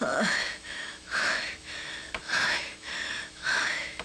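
A person breathing heavily in loud, rhythmic gasps, about one breath a second, with a short falling voiced moan on the first breath.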